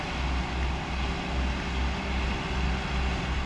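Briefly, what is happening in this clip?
Hyundai crawler excavator's diesel engine running steadily with a deep, pulsing rumble as the machine works soil, with hydraulic and digging noise on top.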